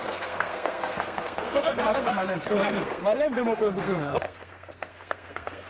Kibati - Kibati, DRC- gunfire
FARDC and CNDP rebels clash near Kibati, north of Goma Democratic Republic of Congo. November 2008. AK47, RPG, gunfire, war, Congo, rebels, humanitarian crisis, Africa.
Democratic Republic of the Congo, November 2008